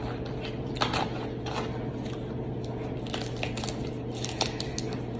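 Air-fried crab leg shells cracking and snapping under gloved fingers, with foil crinkling: a string of short, irregular cracks over a faint steady hum.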